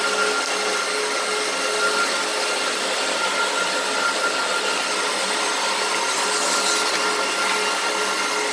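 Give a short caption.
Cooling fans of a Spondoolies SP36 X11 Dash miner running: a steady whirring with a hum and a higher held tone. A few light knocks come from cardboard box flaps being handled.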